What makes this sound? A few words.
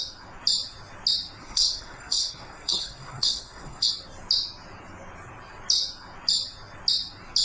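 ground squirrel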